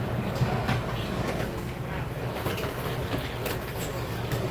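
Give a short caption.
Interior sound of the ATL SkyTrain, a rubber-tyred automated people mover, getting under way and running along its elevated guideway.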